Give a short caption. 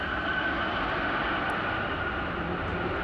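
Airbus A330-300's Pratt & Whitney turbofans running loud and close as the airliner lands, with a heavy rumble throughout.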